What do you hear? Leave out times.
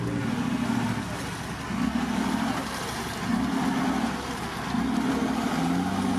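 Nissan Patrol engine working under load as the SUV is driven forward through deep mud.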